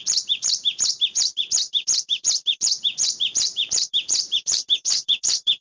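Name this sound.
tit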